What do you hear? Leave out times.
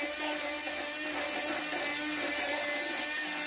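Handheld electric stick blender running steadily in a plastic jug, puréeing salmon pieces with double cream into a sauce. Its motor hum holds one pitch.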